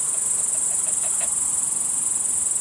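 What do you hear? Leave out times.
Crickets chirring in a continuous high-pitched drone, with a faint low hum beneath.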